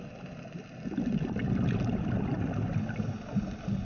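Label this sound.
scuba bubbles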